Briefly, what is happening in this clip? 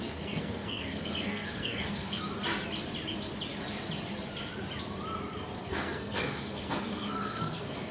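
Birds chirping, many short high chirps in quick succession.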